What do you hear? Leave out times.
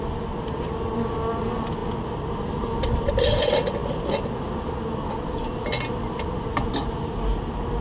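Honeybees buzzing around their hive in a steady hum. Over it come several short clatters and sharp knocks of gear being handled at the hive.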